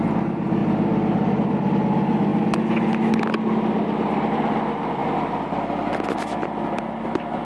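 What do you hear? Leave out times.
Volvo TL11 4x4 truck's engine running as it is driven.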